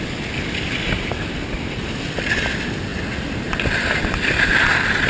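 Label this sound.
skis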